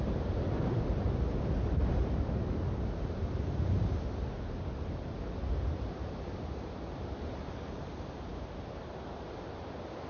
Ana'ana Point, Tamakautoga, Niue - Ana'ana Point Atmos